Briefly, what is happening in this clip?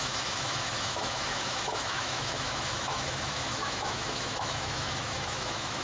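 Marinated rohu fish steaks sizzling steadily in hot ghee and mustard oil in a kadai, with a few faint clicks as more pieces are laid into the pan.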